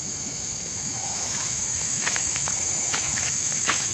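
A steady high-pitched insect chorus, with a few light ticks in the second half.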